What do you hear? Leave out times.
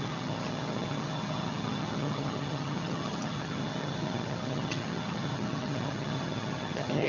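Metal lathe with a four-jaw chuck running.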